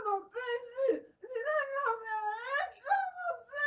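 A high-pitched voice wailing and whimpering in a string of drawn-out, wavering cries, each about a second long, with one long cry rising at its end near the middle.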